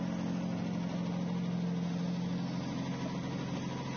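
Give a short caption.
Stainless-steel soybean dehulling machine running steadily with a loud, even motor hum.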